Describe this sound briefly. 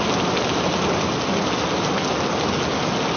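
Steady rain: an even, unbroken hiss of falling rain that holds the same level throughout.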